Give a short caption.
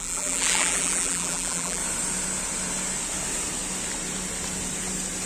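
Pressure washer running steadily, its motor and pump humming under the hiss of the spray.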